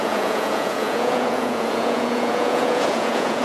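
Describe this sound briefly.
A cutting torch hissing steadily as it cuts through a machine's metal during its dismantling, with a faint on-and-off hum and a few brief louder hisses.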